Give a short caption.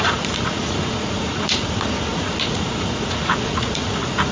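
Small plastic screw covers on a laptop display bezel being picked at and popped out with a tiny flat-blade bit.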